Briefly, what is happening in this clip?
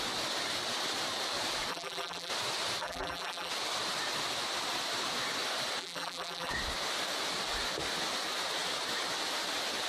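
Steady rushing of waterfall cascades, a constant even hiss of falling water.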